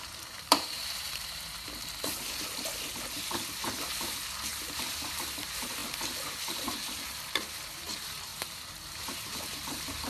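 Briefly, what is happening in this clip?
Ground chili paste frying and sizzling in oil in a metal wok while it is stirred with a spatula, with a few sharp clacks of the spatula against the wok.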